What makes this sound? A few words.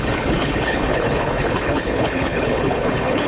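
diesel locomotive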